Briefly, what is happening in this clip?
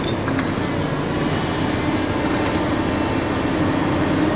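Excavators demolishing a reinforced-concrete building: a steady diesel engine and hydraulic drone.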